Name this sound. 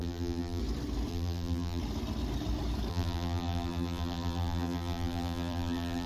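boat engine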